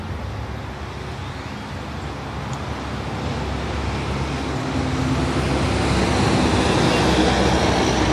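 A road vehicle passing, its engine and tyre noise building over several seconds and loudest near the end.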